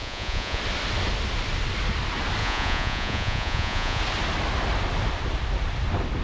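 Ocean surf breaking and washing over a boulder shore, with wind buffeting the microphone. The wash swells in the middle and eases toward the end.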